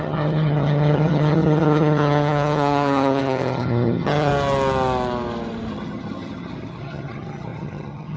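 Radial-engined aerobatic biplane flying by low under power, its engine and propeller tone falling in pitch as it passes. The pitch jumps back up about halfway through, falls again, and the sound fades as the plane goes away.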